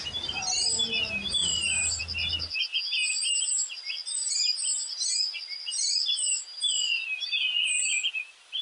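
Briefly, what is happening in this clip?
A flock of small birds chirping and chattering without a break: many short, high chirps and buzzy trills overlapping.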